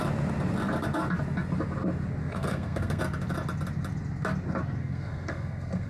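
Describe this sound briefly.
Honda Vario 110 FI fuel pump module being pulled out of its fuel tank by hand: irregular light plastic clicks, knocks and scrapes.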